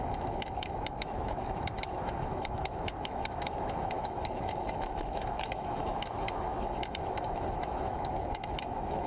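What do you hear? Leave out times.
Steady wind and rolling noise of a bicycle ride on a camera mounted to the bike or rider, with a rapid, regular ticking over it.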